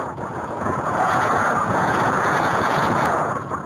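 Rushing airflow buffeting the microphone of a camera mounted on a radio-controlled glider in flight in strong wind, swelling louder about a second in and easing off near the end.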